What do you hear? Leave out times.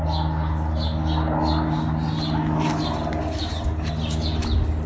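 Birds calling outdoors.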